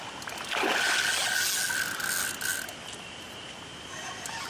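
Fishing reel's drag giving line with a steady whine for about two seconds, starting suddenly under a second in, as a hooked striped bass runs.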